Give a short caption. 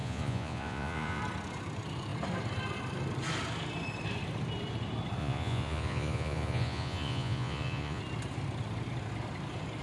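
Massey Ferguson 240 tractor's three-cylinder diesel engine running under load as it pulls a loaded trolley.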